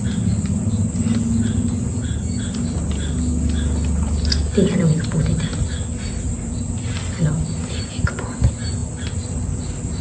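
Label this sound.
room ambience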